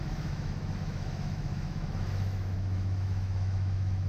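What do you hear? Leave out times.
Motor cruiser underway at cruising speed.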